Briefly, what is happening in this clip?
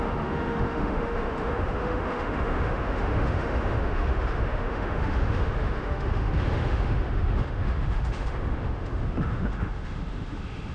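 Riding an e-bike: wind rumble on the microphone and the electric motor's whine.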